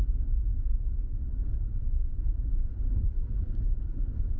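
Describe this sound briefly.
Steady, loud low rumble of a car driving on a rough unpaved dirt road, heard inside the cabin: tyre and road noise with the engine running.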